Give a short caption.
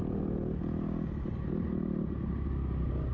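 Dirt bike engine being ridden hard, its pitch rising and falling over and over as the throttle is opened and closed, with other dirt bikes running close by.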